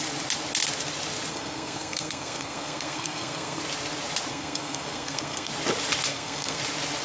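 Scattered sharp snaps and clicks of twigs and leafy branches being handled and brushed, about a dozen through the stretch, over a steady low hum.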